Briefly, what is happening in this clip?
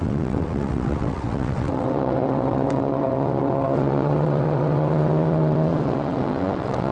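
Cars driving at speed.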